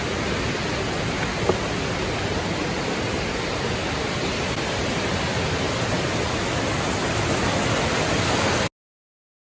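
Steady rush of a large waterfall, growing slightly louder, with one short click a little under one and a half seconds in. It cuts off abruptly about eight and a half seconds in.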